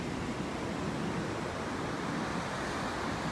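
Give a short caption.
Steady rush of ocean surf, slowly swelling in loudness.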